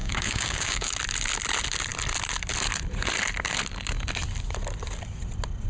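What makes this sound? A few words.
building blocks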